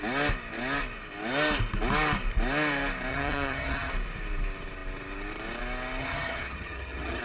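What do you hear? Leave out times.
Small youth dirt bike engine being ridden up a rough trail, its pitch rising and falling over and over as the throttle is opened and closed.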